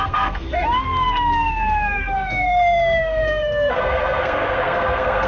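Police siren: a wail that rises sharply and then slowly falls over about three seconds, switching about three and a half seconds in to a fast warble, over a low rumble.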